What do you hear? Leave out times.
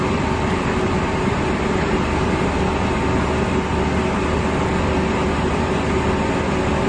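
Barge sand-unloading machinery running with a steady, even drone and hum. Over it is a constant hiss of alluvial sand flowing out of the hold.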